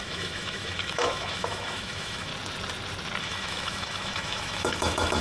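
Chicken pieces frying gently in sauce in a stainless frying pan, a faint steady sizzle, with a single knock about a second in. Near the end a spatula stirs the chicken, clacking against the pan about ten times in quick succession.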